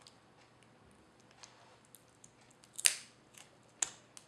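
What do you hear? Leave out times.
Yellow adhesive tape being picked and peeled off a laptop LCD panel's cable connector, giving about five sharp clicks and crackles with small ticks between them.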